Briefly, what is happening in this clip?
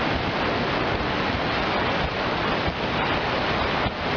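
Wind blasting the microphone and spray and water rushing past the hull of a high-performance powerboat running at speed: a loud, steady roar with no distinct engine note.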